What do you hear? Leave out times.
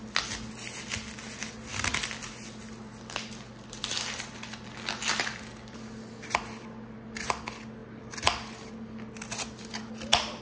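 Kitchen knife chopping an onion on a wooden cutting board.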